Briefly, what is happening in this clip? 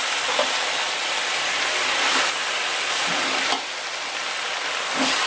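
Turi flowers stir-frying in an aluminium wok: a steady sizzle, broken a few times by the metal spatula scraping and turning them.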